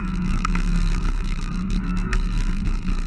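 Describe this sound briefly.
Small motor running steadily as the bike cruises along: a constant low hum with higher whining tones above it, holding an even pitch.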